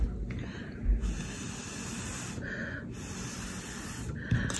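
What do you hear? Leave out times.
Breath blown through a plastic drinking straw onto drops of food colouring on paper: several long hissing puffs of air with short pauses between them.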